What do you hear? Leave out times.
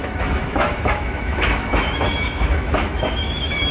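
BOXN open freight wagons rolling past with a steady low rumble and wheels clacking over the rail joints.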